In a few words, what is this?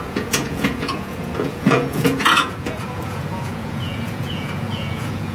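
wrench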